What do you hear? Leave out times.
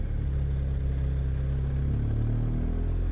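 BMW R1200GS Adventure boxer-twin motorcycle engine running under way, its note rising and falling a few times with the throttle. The engine is hot at about 101 °C, a temperature at which the rider says it starts to run badly.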